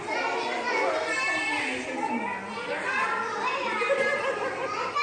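Several young children chattering and calling out over one another, an unbroken babble of small voices.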